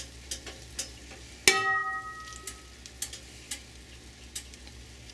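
Metal stock pot handled on the stove burner, with a single ringing clang about one and a half seconds in as the pot knocks against the burner, among scattered light clicks as it is tilted to spread oil over its bottom.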